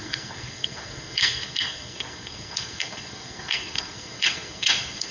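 Hard plastic toy pieces clicking and knocking together as a small child handles a toy motorcycle: a scattering of sharp, irregular clicks. Near the end comes a short vocal sound from the child.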